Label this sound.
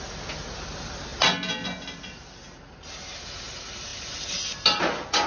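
gas torch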